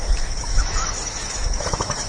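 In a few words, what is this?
background noise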